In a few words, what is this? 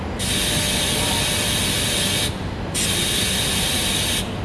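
welding arc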